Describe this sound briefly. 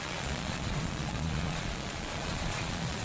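Heavy rain pouring onto flooded pavement, with wind buffeting the microphone.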